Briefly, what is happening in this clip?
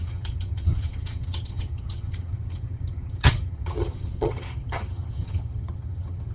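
Handling noise on a tabletop: scattered clicks, taps and light knocks as a card in a plastic holder and card boxes are moved about.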